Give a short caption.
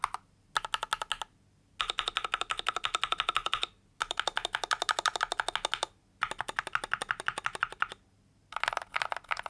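Typing on a macropad fitted with Gateron Milky Yellow linear switches, an FR4 plate with plate foam, and double-shot SAL-profile keycaps. A few single keystrokes come first.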